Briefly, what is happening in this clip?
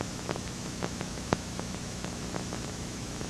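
Steady tape hiss with a faint low hum and scattered clicks and crackles: the background noise of a tape recording, with no other sound.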